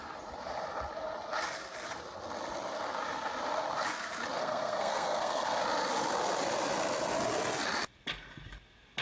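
Skateboard wheels rolling on asphalt, growing steadily louder as the board comes closer, then cutting off abruptly about eight seconds in. A couple of sharp clacks follow near the end.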